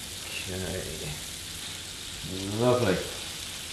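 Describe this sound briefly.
Beef burger patties sizzling steadily in butter in a hot frying pan, an even high-pitched hiss.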